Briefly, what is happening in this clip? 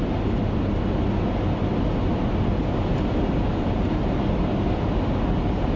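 Steady road, tyre and engine noise inside a moving car's cabin, picked up by a windscreen-mounted dashcam. A faint steady hum runs through it.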